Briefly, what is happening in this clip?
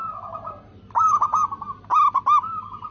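Zebra dove (perkutut) singing: rhythmic, staccato cooing phrases repeated one after another.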